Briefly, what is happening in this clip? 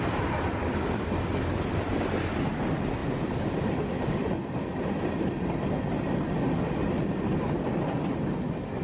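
Freight train rolling past, tank cars and covered hoppers with steel wheels clicking over the rail joints under a steady rumble.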